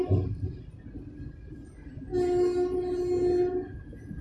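Train horn sounding in two steady single-pitch blasts: one ending just after the start, and a second of about a second and a half beginning about two seconds in, over low rumble.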